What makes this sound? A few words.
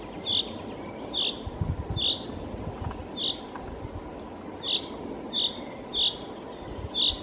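chaffinch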